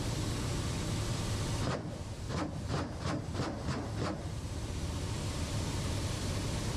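Helicopter cockpit noise of a Ka-52: a steady low drone of engines and rotors. About one and a half seconds in, a run of regular sharp knocks, roughly three a second, comes through for a couple of seconds before the steady drone returns.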